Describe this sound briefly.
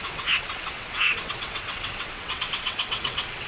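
Frogs calling in a chorus at night.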